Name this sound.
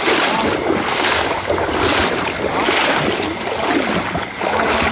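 footsteps in water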